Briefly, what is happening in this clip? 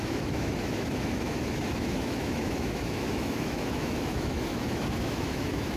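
Ocean surf breaking and washing up a sandy beach: a steady, unbroken rush.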